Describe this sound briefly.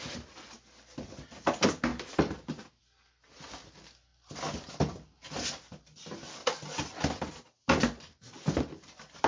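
Cardboard shipping box being handled and its flaps pushed and folded: an irregular run of scrapes, knocks and rustles.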